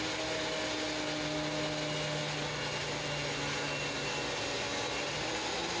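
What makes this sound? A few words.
thickness planer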